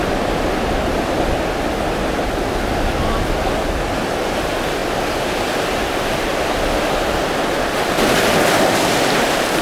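Waves washing in over a shallow rocky reef in a steady rush, with one louder surge about eight seconds in.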